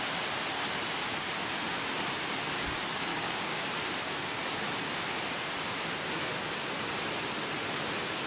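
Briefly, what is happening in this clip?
Waterfall's white water cascading down rock, a steady, even rush.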